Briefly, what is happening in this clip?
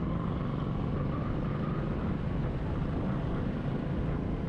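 Steady rush of wind over the microphone and a motorcycle engine running while riding along a city road, with other traffic around.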